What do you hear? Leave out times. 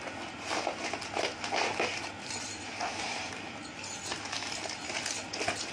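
A parcel being handled and opened by hand: irregular taps, knocks and short rustling or scraping of the packaging.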